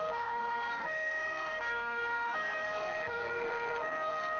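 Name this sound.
siren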